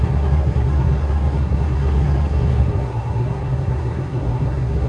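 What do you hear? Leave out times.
Ultralight aircraft's engine and propeller running steadily with airflow noise, heard from inside the cockpit, through the landing flare, touchdown and rollout on the runway.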